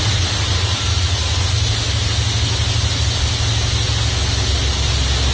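Wind buffeting the microphone: a steady, fluttering low rumble under an even high hiss.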